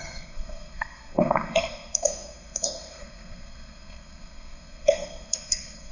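Computer mouse clicking: about eight faint, irregularly spaced clicks, the loudest about a second in.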